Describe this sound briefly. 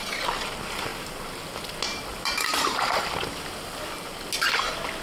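Battered chops deep-frying in a steel karahi of hot oil, sizzling steadily.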